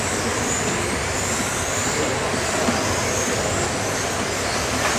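Several electric radio-controlled racing cars running laps on a carpet track: high motor whines rising and falling as the cars accelerate and slow through the corners, over a steady rush of noise.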